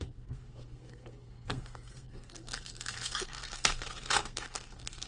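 Foil wrapper of a hockey card pack being torn open and crinkled, loudest from about three to four and a half seconds in, with two sharp peaks near the end. Before it, a few light clicks as cards are handled.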